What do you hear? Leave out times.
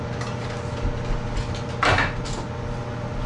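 Scattered light clicks and taps of small kitchen items being handled while canning jar rings are unpacked.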